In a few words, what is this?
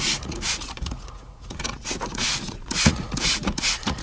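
spray bottle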